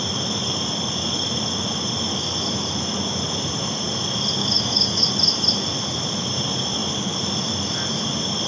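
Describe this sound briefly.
Night insect chorus, crickets: several high, steady, unbroken trills.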